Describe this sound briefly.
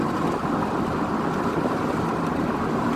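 Steady rolling noise of a freight train of tank cars running on the track alongside, mixed with the road and wind noise of the moving car it is recorded from, heard from inside the car's cabin.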